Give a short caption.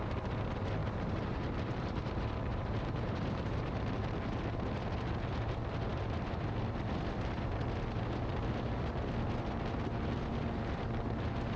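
Benelli TRK 502's parallel-twin engine running at a steady cruise through its stock exhaust, under heavy wind noise on the microphone.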